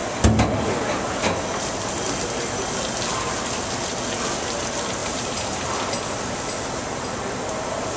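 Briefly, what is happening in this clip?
Steady rushing hiss of liquid spraying and splashing in a milk tanker's stainless steel hose cabinet.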